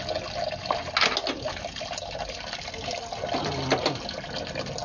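Old, brown coolant pouring steadily out of a car radiator's opened bottom drain and splashing into a basin below.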